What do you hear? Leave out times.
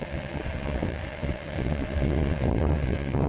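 Heavy rotator tow truck's engine running steadily with a constant whine while its boom winches a tipped John Deere 410K backhoe back onto its wheels, with wind gusting on the microphone.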